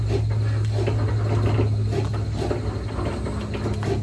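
Hands smoothing and pressing a clear plastic transfer sheet flat onto shirt fabric, making soft scratchy rustling and light pats, over a steady low hum.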